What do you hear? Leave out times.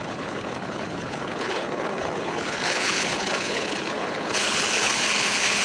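Kawasaki Z1000SX inline-four engine running steadily at road speed, heard under heavy wind rush on the microphone that swells and eases as the bike rides along.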